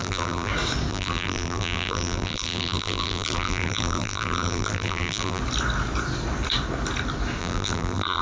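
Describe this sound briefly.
Close-up eating sounds of biting and chewing sauce-coated squid: wet, irregular clicks and crackles.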